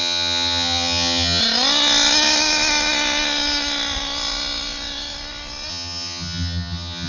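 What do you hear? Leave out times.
Small nitro engine (Alpha Dragon) in an RC buggy, still being run in, idling steadily.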